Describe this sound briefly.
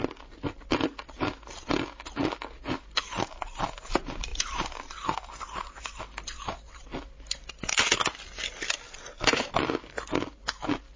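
A person biting and chewing a thin slab of frost-covered hard ice: a dense run of sharp crunches and cracks, coming in louder clusters with quieter chewing crackle between.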